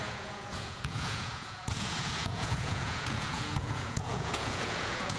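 A volleyball being struck and bouncing in a gym hall: about six sharp, separate knocks at irregular spacing over a steady background of hall noise.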